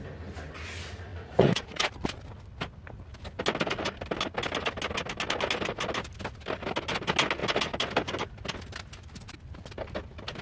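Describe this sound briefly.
Cutters snipping through a welded-wire cage mesh: a long, quick run of sharp metallic clicks, one per wire strand cut.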